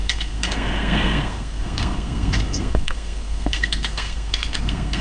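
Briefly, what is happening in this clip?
Computer keyboard being typed on: an irregular run of separate key clicks, as a password is entered.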